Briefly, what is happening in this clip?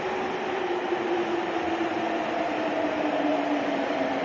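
Nagoya Municipal Subway Tsurumai Line train running, a steady rumble under two whining motor tones that fall slowly in pitch, typical of the train slowing down.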